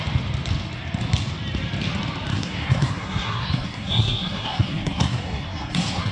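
Futsal ball being kicked and bouncing on a hardwood court in a large gym, with repeated sharp knocks and a brief high squeak about halfway through, over children's voices calling in the hall.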